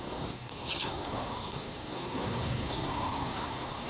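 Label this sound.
animal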